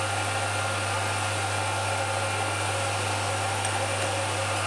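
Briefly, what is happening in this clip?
Motor-driven wheel cutter on a Schaublin 102 lathe running steadily, a constant motor hum and whine, as it cuts teeth in a brass clock wheel.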